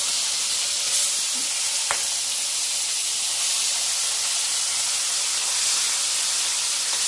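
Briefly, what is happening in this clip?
Turmeric-coated fish sizzling steadily as it shallow-fries in hot oil in an aluminium kadai.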